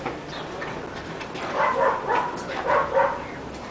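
Two short runs of pitched animal calls, about two and three seconds in.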